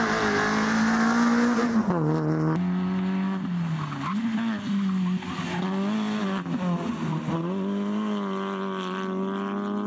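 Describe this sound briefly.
Peugeot 206 rally car engine revved hard, its pitch repeatedly climbing and dropping as it works through the gears and brakes for tight turns.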